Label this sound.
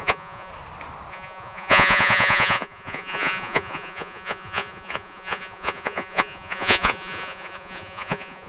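airsoft gun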